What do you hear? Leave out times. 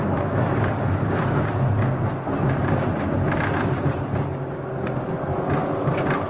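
Konstal 105Na tram running along street track, heard from inside.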